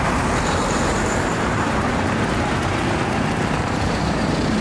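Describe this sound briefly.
City street traffic: cars and other road vehicles passing in a steady wash of noise.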